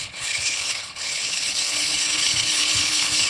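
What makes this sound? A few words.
electric motor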